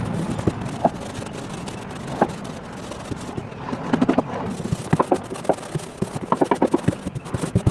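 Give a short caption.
Small paint roller and brush working primer onto a boat floor: irregular soft clicks and taps.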